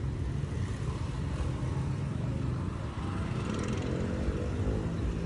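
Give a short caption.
Street traffic, motorbike and car engines running and passing as a steady low rumble.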